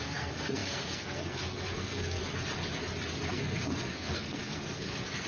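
Steady rushing of running water, with a couple of faint soft knocks.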